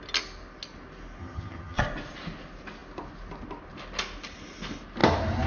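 Metal tooling handled at a milling machine: light clicks and a sharper clank about one and a half seconds in. About four and a half seconds in, an electric motor starts with a thump and a whine that rises and then holds as a steady hum.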